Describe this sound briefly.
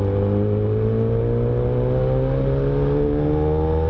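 Inline-four superbike engine running on the move, its pitch climbing slowly through each gear and dropping back at the shifts, with quicker blips of revs in places.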